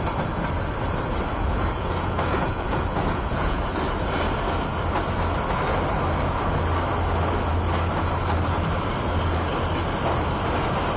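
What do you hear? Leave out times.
A freight train of sand-filled gondola cars rolling past close by, with steady wheel-on-rail noise.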